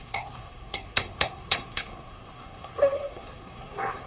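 Metal ladle stirring chicken in a clay pot: a quick run of sharp clinks and knocks against the pot in the first two seconds, then a couple of softer scrapes, over a faint sizzle from the simmering sauce.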